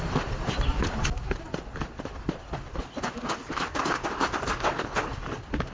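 Footsteps crunching on a loose gravel path in a steady walking rhythm.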